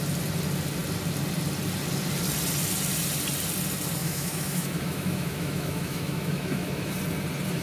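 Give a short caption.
Chicken pieces frying in a wok, a steady sizzle over a constant low hum.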